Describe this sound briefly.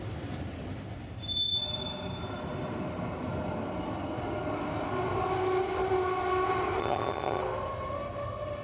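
Freight wagons of an intermodal train rolling past with a steady rumble.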